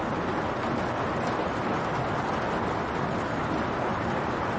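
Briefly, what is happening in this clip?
Rain falling steadily on a roof: an even, unbroken hiss of many drops.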